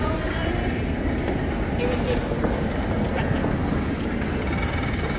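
Background noise of a large indoor hall: a steady low rumble with faint, indistinct voices of people talking at a distance.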